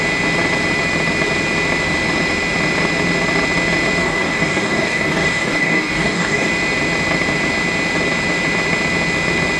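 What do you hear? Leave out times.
Steady engine and rotor noise of a news helicopter, heard from on board, with a high steady whine over a dense low rumble.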